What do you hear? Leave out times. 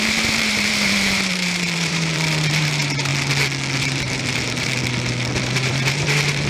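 Sports motorcycle engine from an onboard camera with heavy wind rush. The engine note falls as the bike slows.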